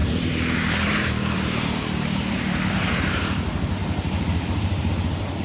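An engine running with a low, steady drone. Two brief hissing swells rise over it about half a second in and again about two and a half seconds in.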